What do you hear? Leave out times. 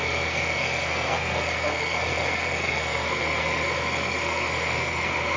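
Cordless stick vacuum cleaner running with its motorised brush head on.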